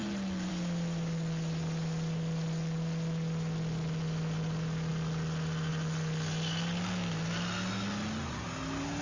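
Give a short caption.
Ford Mustang engine held at high revs during a burnout, the rear tyres spinning into clouds of smoke.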